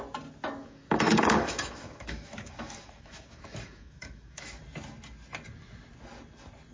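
Hands working inside an espresso machine's housing among its wiring and plastic tubing: rustling and small clicks, with one louder burst of handling noise about one and a half seconds in.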